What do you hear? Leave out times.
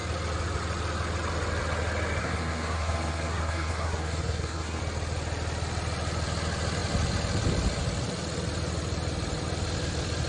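2005 Ram 3500's 5.9-litre Cummins inline-six turbo diesel idling steadily.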